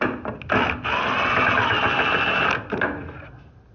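Drill driving a 1/4-inch magnetic nut driver on an extension, backing a hex-head screw out of a furnace cover: a few clicks as the bit seats, a steady whir of the drill for about a second and a half, then a sharp click as it stops.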